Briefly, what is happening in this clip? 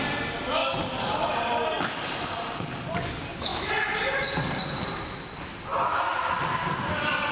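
Futsal match play in an echoing sports hall: the ball is kicked and knocks on the wooden court again and again, while players shout to each other.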